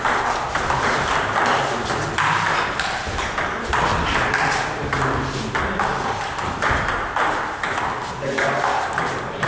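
Table tennis rally: the celluloid ball clicking off the players' rubber-faced bats and bouncing on the Donic table in quick succession, with voices in the background.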